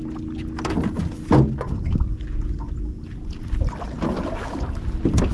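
Small outboard motor idling in neutral with a steady hum, with several sharp knocks and clatters on the aluminium boat's hull, a cluster of them in the second half.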